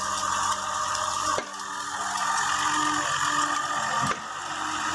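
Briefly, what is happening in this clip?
Yanmar mini excavator's diesel engine running steadily.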